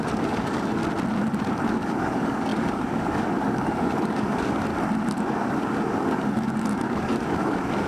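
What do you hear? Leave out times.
Steady wind and road noise from a bicycle under way, picked up by the microphone of a Cycliq Fly 12 bike-mounted camera.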